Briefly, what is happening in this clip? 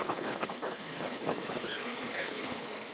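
Wheels of a metre-gauge Bernina line train squealing in one steady high note over the noise of the train running. This is typical of flange squeal on the line's tight curves.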